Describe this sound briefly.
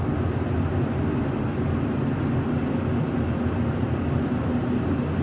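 Thyssenkrupp hydraulic elevator's machinery heard from inside the car: a steady low hum.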